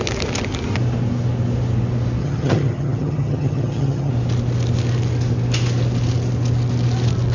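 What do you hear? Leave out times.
Supermarket background sound.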